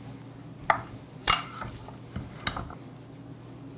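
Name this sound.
baking dish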